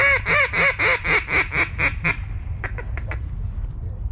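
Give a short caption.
Mallard quacking: two fast runs of loud quacks.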